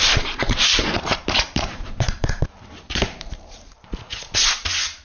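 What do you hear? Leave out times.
A plastic scraper cuts into a packed block of pink kinetic sand, making a run of small crisp crunches and clicks.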